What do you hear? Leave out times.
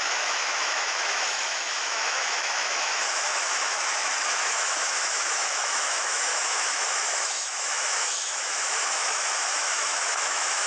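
Mountain headwater stream rushing over boulders and small cascades.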